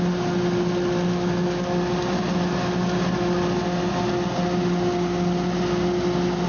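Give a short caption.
Self-propelled forage harvester chopping standing maize and blowing it into a trailer, with the tractor pulling the trailer running alongside: a loud, steady machine drone with an unchanging hum.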